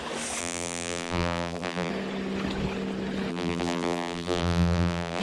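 Wind and waves along a shoreline, with a steady low hum joining about a second in.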